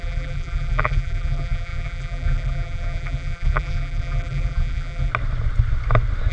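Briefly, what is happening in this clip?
Riding noise from a helmet-mounted camera on a mountain bike on a gravel track: a steady low rumble of wind and ride vibration, with scattered sharp clicks and rattles from gravel and bike parts at irregular moments.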